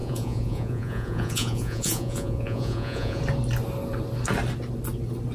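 Crab-leg shells being cracked and pulled apart by hand, with a few sharp clicks and snaps, the loudest about four and a half seconds in, along with faint chewing and a steady low hum.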